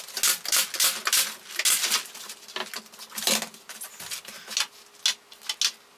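Pneumatic nail gun firing nails into a wooden door-jamb board: a quick run of sharp shots, about three a second, then a few more spaced out.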